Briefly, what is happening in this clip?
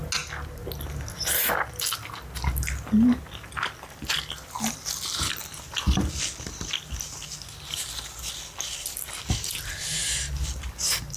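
Close eating sounds of spicy noodles and meatballs: noodles slurped from chopsticks and mouthfuls chewed, with scattered sharp wet clicks.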